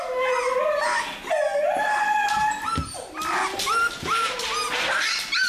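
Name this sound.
puppy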